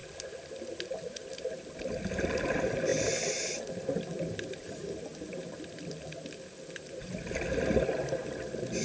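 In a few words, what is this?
scuba regulator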